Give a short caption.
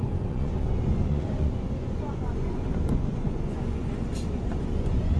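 Volvo B5TL double-decker bus's four-cylinder diesel engine heard from on board, worked hard in the way enthusiasts call thrash. Its note rises and falls repeatedly as the bus pulls away and eases off through the bends.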